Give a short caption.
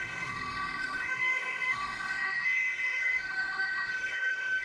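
Dutch ambulance two-tone siren, alternating steadily between a high and a low note, sounding loud and clear as the ambulance drives past.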